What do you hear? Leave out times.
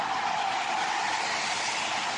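Steady highway traffic noise, mostly tyre roar, swelling a little now and then as vehicles pass.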